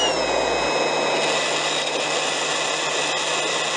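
STIHL MSA 300 battery chainsaw's electric motor starting abruptly, rising briefly in pitch, then running at a steady high whine on its eco power setting, at about 10,000 rpm at the clutch.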